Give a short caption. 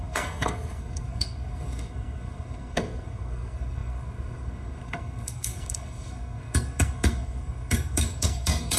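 Metal hand tools clicking and scraping on a motorcycle's rear axle nut while a cotter pin is worked out of it. The clicks are sharp and scattered.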